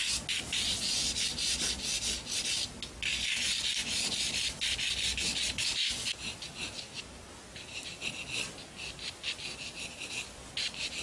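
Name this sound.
pencil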